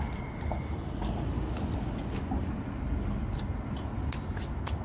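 Steady low rumble of passing road traffic, with two sharp clicks about four and five seconds in.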